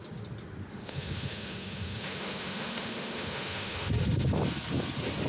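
Raw bacon strips sizzling as they are laid on a hot Blackstone griddle's flat top. The sizzle sets in about a second in and grows louder about three and a half seconds in, with a few low thumps near the end.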